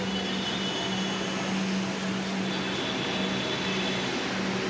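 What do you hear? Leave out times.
Kolkata Metro train running in along the station platform as it comes in to stop: a steady low hum and rumble, with high thin squeals coming and going several times.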